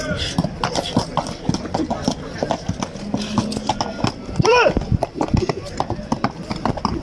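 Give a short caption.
A horse's hooves striking packed earth in an irregular clatter as it prances and rears under its rider.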